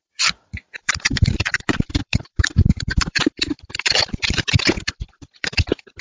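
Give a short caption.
Victorinox Swiss Army Camper pocketknife blade whittling a Y-shaped branch.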